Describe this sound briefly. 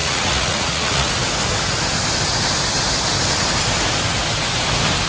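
Steady, loud rush of La Paz Waterfall's tall cascade pouring into its plunge pool, an unbroken wash of water noise with a heavy low rumble.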